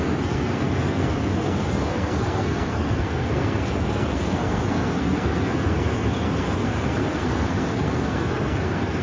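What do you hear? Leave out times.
Freight train of covered bogie wagons rolling past on the rails: a steady rumble of wheels and running gear on the track.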